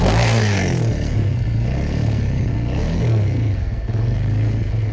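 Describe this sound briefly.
TVS Ronin's 225cc single-cylinder engine idling with a deep exhaust thump, its throttle blipped several times.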